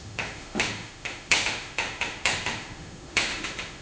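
Chalk writing on a chalkboard: a run of about ten sharp, uneven taps and short scratches as the letters are put down.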